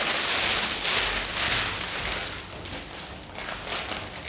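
Red cellophane gift wrap crinkling as it is handled and spread out, loudest in the first two seconds and then dropping to softer rustles.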